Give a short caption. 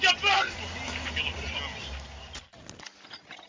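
Men's voices, heard unclearly, over a steady low rumble.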